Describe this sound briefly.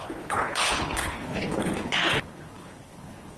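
Table tennis ball clicking off bats and table in quick runs of rallies, broken by short pauses between points, with a few louder smacking hits.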